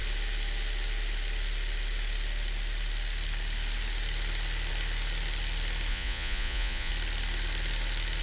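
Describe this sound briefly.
Kitfox light aircraft's piston engine and propeller running steadily.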